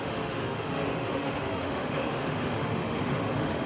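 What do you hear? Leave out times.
Jet airliner flying low overhead.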